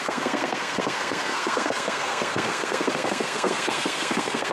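Steady road and wind noise of a moving car, with rapid, irregular thumps throughout.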